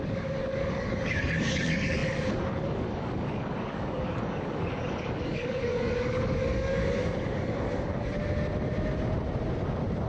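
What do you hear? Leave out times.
Go-kart at speed on a track, heard from on board: a steady motor drone whose pitch rises and falls as the kart speeds up and slows for corners.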